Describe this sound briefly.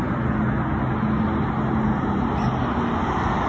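Road traffic on a city street passing by.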